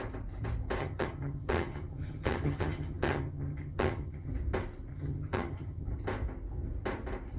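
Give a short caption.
A passenger lift car, built in 2001, travelling upward.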